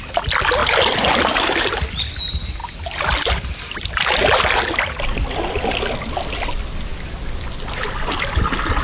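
A canoe paddle dipping and pulling through calm water, a few separate swishing, splashing strokes.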